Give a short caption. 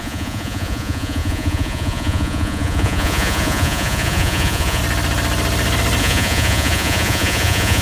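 Perkins 402D-05 two-cylinder, half-litre liquid-cooled diesel in an Aurora 4 kW generator, running steadily at 1800 RPM with little knock. It stands raised on its feet, which makes it a little noisier.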